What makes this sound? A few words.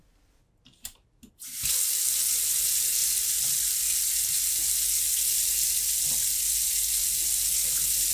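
water tap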